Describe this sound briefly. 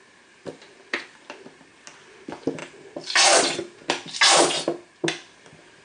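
Seasoning shakers being handled and shaken over a mixing bowl of chicken salad.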